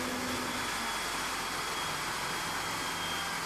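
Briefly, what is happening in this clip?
Car engine at full throttle on a rolling-road dynamometer during a power sweep.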